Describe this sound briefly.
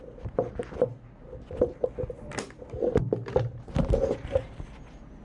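A clear vinyl zippered bag and plastic-wrapped packages of wipes being handled and packed by hand: a run of rustles, taps and knocks with a series of short squeaks.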